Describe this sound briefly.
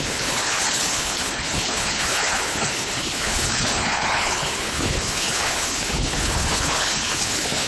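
Rushing noise of skiing downhill.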